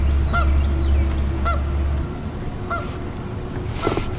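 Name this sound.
goose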